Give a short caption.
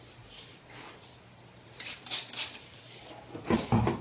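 A hand-pumped trigger spray bottle spritzing water onto hair in a string of short, soft hissing sprays.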